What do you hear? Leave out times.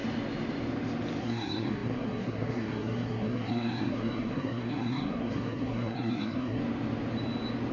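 High-rise passenger elevator car travelling upward, heard from inside the cab: a steady hum and rumble of the ride.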